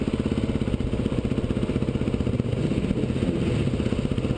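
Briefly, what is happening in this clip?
Enduro dirt bike engine running steadily at low revs, an even drone with no revving.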